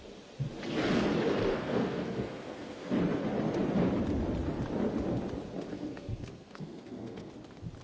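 Thunderstorm: two loud rolls of thunder, the first breaking about half a second in and the second a couple of seconds later, each rumbling away over steady rain with scattered drips.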